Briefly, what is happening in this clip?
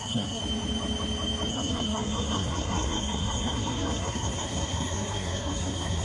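BEKO WRE6512XWWE washing machine spinning up: the motor's whine rises slowly in pitch.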